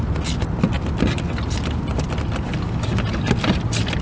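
Trigger spray bottle being pumped repeatedly, giving irregular trigger clicks and a few short hissing squirts of liquid; the sprayer is sputtering and finicky rather than spraying evenly.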